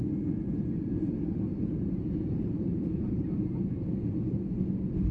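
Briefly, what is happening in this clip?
Steady rumble in the cabin of an Airbus A320 on its landing roll: the jet engines and the wheels rolling fast on the runway.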